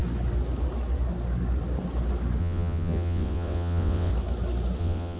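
Many boat engines droning at a distance across open water, over a steady low rumble of wind on the microphone and waves lapping.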